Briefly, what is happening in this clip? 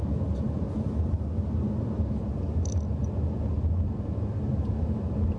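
Steady low rumble of road and tyre noise heard inside the cabin of a car driving along a highway.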